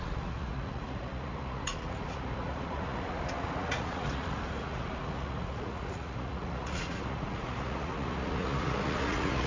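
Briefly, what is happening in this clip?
Steady traffic noise from the road, with a few sharp metallic clinks of a spoon and tongs against a stainless-steel mixing bowl as a salad is tossed.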